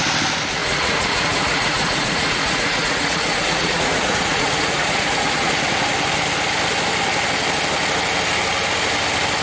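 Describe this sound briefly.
Sawmill band saw running steadily as its blade rips lengthwise through a trembesi (rain tree) log, with a constant machine drone under the hiss of the cut.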